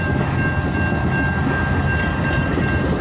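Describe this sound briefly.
A passing train.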